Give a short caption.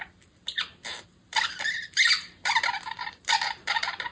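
Budgerigars chattering: short, scratchy chirps and squawks in quick runs, broken by brief pauses.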